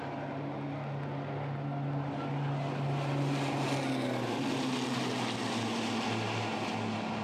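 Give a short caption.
Several turbo-diesel racing truck engines running hard as the trucks pass, the engine pitch rising and falling with throttle and gear changes and the sound swelling as trucks go by.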